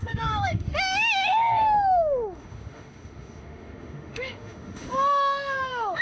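Children squealing as water splashes in a small inflatable paddling pool. A long high squeal in the first two seconds falls in pitch, and a shorter call comes near the end.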